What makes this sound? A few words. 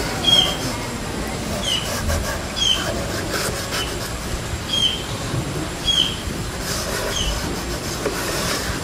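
bird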